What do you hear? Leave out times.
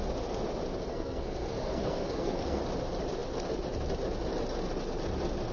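Heavy monsoon rain and wind heard from inside a vehicle: a steady rushing noise over a low rumble.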